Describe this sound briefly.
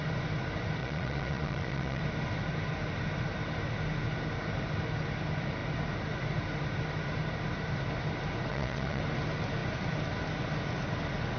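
Automatic car wash machinery running with a steady whir and hum, heard from inside the car's cabin.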